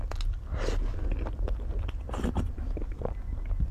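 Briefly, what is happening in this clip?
Close-miked biting and chewing of a flaky layered pastry, with irregular crisp crunches.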